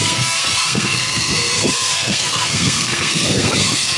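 Electric angle grinder grinding the edge of granite cladding: a steady motor whine over a harsh grinding hiss, with uneven scraping as the disc works along the stone.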